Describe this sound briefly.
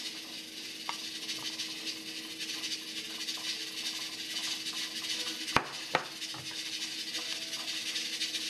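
Food preparation handling: a wooden spoon scraping mashed avocado from a ceramic bowl and spreading it on toast, with a few sharp clicks scattered through and a steady low hum underneath.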